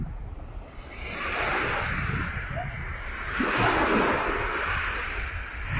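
Small sea waves breaking and washing up a sandy beach, the hiss of the wash swelling and easing every couple of seconds, with a low rumble of wind on the microphone.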